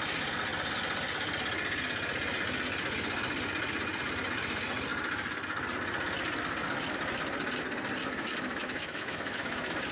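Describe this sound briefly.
Massey Ferguson 1035 DI tractor's three-cylinder diesel running steadily under load while pulling a cultivator through the field.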